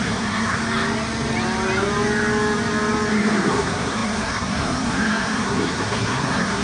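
The Grand Éléphant of Nantes, a giant diesel-hydraulic walking machine, running with a steady low mechanical rumble and a droning hum that stops about three and a half seconds in.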